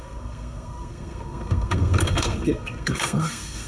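An interior bedroom door being opened: a cluster of clicks and knocks from the knob and latch about halfway in, with a couple of short creaks as the door swings open.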